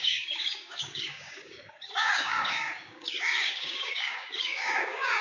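Pet parrot chirping softly in several short bursts.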